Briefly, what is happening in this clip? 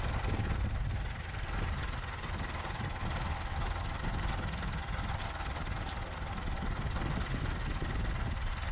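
Engine of farm machinery running steadily, with its strongest sound at the low end.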